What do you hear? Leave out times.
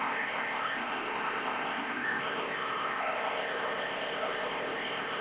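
Electric chilli pulverizer (masala grinding machine) switched on.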